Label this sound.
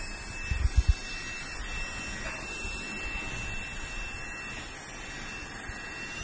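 vacuum cleaner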